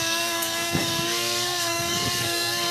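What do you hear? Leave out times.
Petrol brush cutter running at high speed, a steady engine whine that wavers slightly as the throttle moves.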